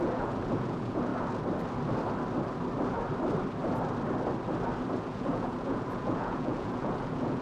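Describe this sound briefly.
A dense, steady rushing noise, like rain or a storm, with no clear pitch or rhythm.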